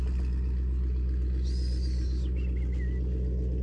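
Chevrolet Corvette V8 idling steadily after its cold start, warmed up.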